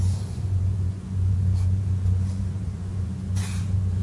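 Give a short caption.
Steady low electrical hum.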